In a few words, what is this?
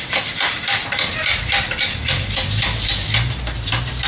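clicking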